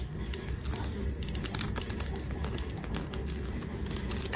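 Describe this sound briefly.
Irregular small clicks and taps of hard plastic as a translucent plastic ring accessory is pressed and worked onto the Revoltech joint pegs of an action figure's head, a tight fit.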